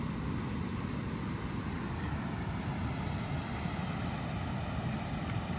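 Steady roar of water pouring over a dam spillway, mixed with wind buffeting the microphone. A few faint clicks around the middle and near the end.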